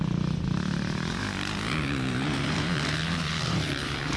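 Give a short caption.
Enduro motorcycle engines revving hard, the pitch rising and falling over and over as the throttle is worked under load on a climb.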